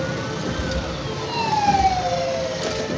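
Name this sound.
siren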